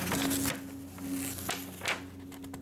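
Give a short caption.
Large folded sheet of printed paper being unfolded and handled, rustling and crinkling in irregular bursts, over a low steady hum.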